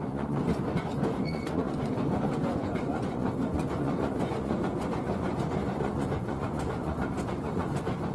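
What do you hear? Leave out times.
Bundaberg Fowler 0-6-2T narrow-gauge steam locomotive running, heard from its cab: a steady mechanical running noise with the rattle and clicking of wheels over the rails.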